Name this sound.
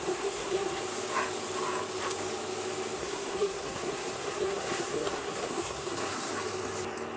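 frying masala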